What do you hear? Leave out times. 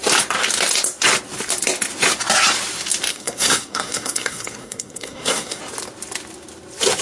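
Butter-texture clay slime with crunchy snow mixed in, squeezed and kneaded by hand, crackling and popping.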